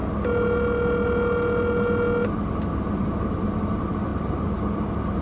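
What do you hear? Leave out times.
Telephone ringback tone of an outgoing call.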